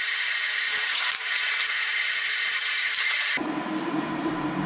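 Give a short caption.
Metalworking sounds: steel parts handled and fitted together with a few sharp knocks.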